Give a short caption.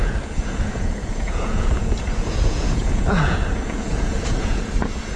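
Mountain bike ridden fast down a dirt singletrack: wind buffeting the microphone, tyres rolling over the dirt and the bike rattling and clicking steadily over the bumps.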